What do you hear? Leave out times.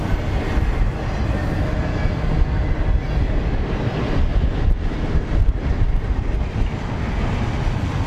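Double-stack intermodal container train passing close by: its loaded well cars rolling past, a loud, steady rumble of steel wheels on the rails.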